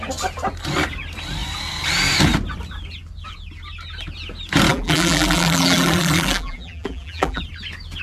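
Cordless drill running in two short bursts, driving screws through metal strapping into wood: a brief whine about one and a half seconds in, then a steady run of about a second and a half from about four and a half seconds in. Hens cluck throughout.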